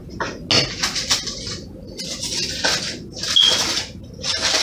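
Aluminium foil crinkling in repeated rustling bursts as it is peeled off a plate of food, with a couple of sharp clinks of dishes, the loudest about a second in and again midway.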